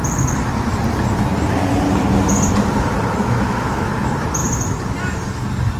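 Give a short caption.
Outdoor wind noise rumbling unevenly on the microphone.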